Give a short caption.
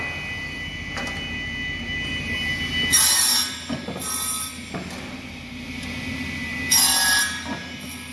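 Pallet board ripping machine running: its circular saw and chain conveyor whine and hum steadily while pallet boards are fed through the blade.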